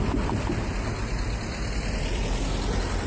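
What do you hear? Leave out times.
Cars driving across a level crossing.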